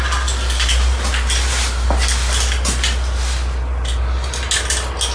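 Steady low rumble of wind buffeting the microphone in a snowstorm, with scattered light clicks and rustles from handling the phone and clothing.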